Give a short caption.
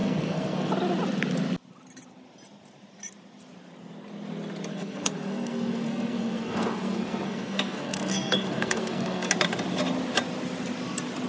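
Small metal clicks and clinks from handling the steel bike-rack frame, a bolt and a bracket, over a steady low hum.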